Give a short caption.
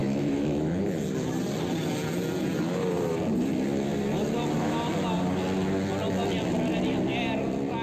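Several dirt bike engines racing on a motocross track, revving up and down as the bikes pass.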